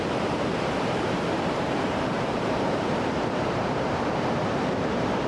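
Pacific Ocean surf breaking and washing onto the beach: a steady, unbroken rushing of waves.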